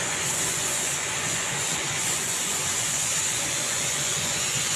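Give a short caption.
Compressed-air gravity-feed paint spray gun hissing as it sprays, over a steady low hum.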